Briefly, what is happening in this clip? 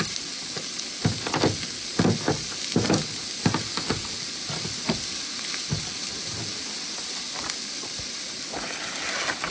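Knife chopping bacon on a plastic cutting board, a string of sharp taps.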